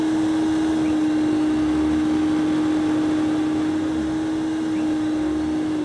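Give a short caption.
Hoover Celebrity QS canister vacuum cleaner switched on at its foot switch. A few clicks.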